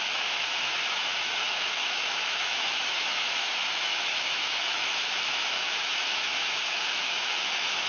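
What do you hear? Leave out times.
Boeing 737-800's CFM56-7B turbofan engines running at low taxi power: a steady, even rushing noise with a hissing high edge that does not change in level.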